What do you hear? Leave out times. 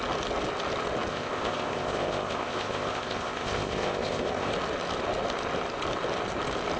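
Bicycle in motion heard from a camera riding on it: steady rolling noise of tyres and drivetrain with small rattles.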